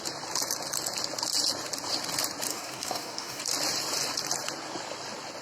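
Crackling and rustling of a charred, dried leaf wrapping as it is handled and broken open by hand: a run of small sharp crackles that stops about three-quarters of the way through.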